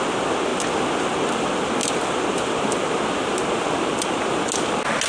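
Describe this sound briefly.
Dry twigs and grass stems snapping as they are broken by hand: about eight sharp, crisp snaps at irregular intervals.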